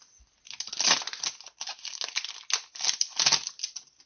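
Foil wrapper of a Magic: The Gathering collector booster pack crinkling in irregular bursts as the stack of cards is pulled out of it.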